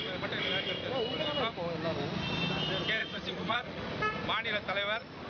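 A vehicle horn sounds more than once, with held steady high tones, over a man speaking. Road traffic runs underneath.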